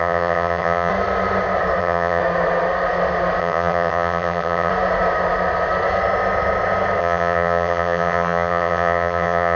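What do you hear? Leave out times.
Multirotor drone's electric motors and propellers whirring steadily, close to the on-board camera, with a high whine over a low rumble.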